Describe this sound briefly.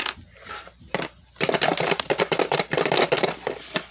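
Lego set packaging crinkling and crackling as it is handled and torn open.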